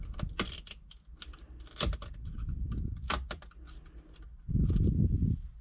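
Thin metal radio-removal keys clicking and scraping as they are pushed into the slots of a Mazda Miata NB's factory Bose head unit: a scatter of sharp, irregular clicks. A short, louder low rumble comes about four and a half seconds in.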